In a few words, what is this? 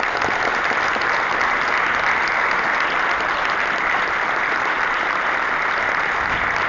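audience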